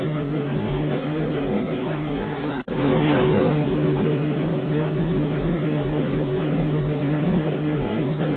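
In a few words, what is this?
electrical hum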